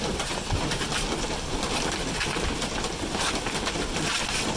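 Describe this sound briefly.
Livestock guardian dog puppies shuffling and pawing at one another on sawdust and a plastic tarp: faint rustling with scattered soft scratches and clicks.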